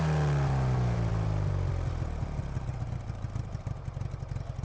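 A humming tone with several pitches slides down and fades over the first two seconds, then a low, fluttering rumble of wind buffeting the microphone while riding a bicycle over snow.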